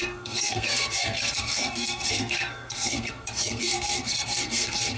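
Hand file rasping along the steel bars of a welded scrap-metal sculpture in quick, repeated strokes, a few a second, with brief pauses. It is filing off the burrs and sharp edges left from welding and grinding.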